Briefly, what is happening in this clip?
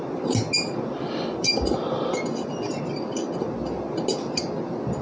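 Metal fork clinking and scraping against a ceramic plate as it is twirled, as if winding spaghetti.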